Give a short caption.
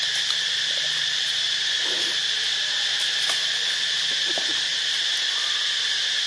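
Steady chorus of insects chirring, an unbroken high drone that holds at the same level throughout.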